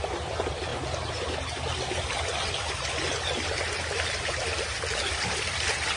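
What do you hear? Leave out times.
Water flowing steadily, a trickling stream.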